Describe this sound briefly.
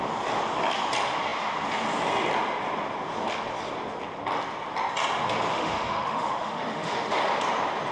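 Ice hockey play on a rink.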